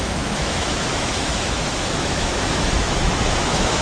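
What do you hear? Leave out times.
Steady wind and sea noise at the pier rail.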